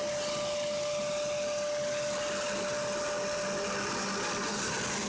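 PVC granulating machine running: a steady whir of motors and air-blower noise with one constant whine running through it.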